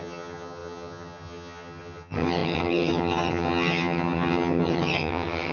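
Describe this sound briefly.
Humpback whales blowing at the surface.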